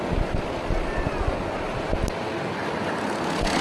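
Racing kart engines running faintly along the track, with a few sharp clicks, one louder just past the middle.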